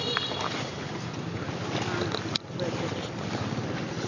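Outdoor ambience dominated by wind noise on the microphone. A brief high-pitched call comes just after the start, and a few sharp clicks come about two seconds in.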